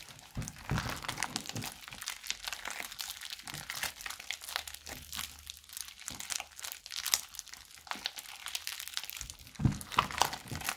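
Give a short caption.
A large lump of slime mixed with clay being squeezed and kneaded by hand, giving a continuous crackling with many small sharp pops and clicks.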